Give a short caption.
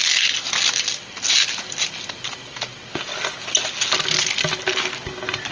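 Shredded cabbage being scraped off a plate into a wok of simmering lomi broth: irregular rustling and scraping.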